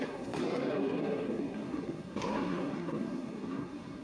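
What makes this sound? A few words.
thud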